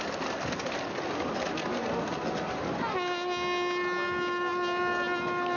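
Crowd noise of a marching crowd, with sharp claps or clicks, then about halfway in a horn blown in one long, steady note that starts with a short upward slide.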